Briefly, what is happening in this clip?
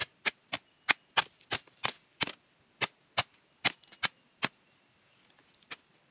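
Machete chopping repeatedly along a hairy cu li fern rhizome, cutting off its fibre and roots.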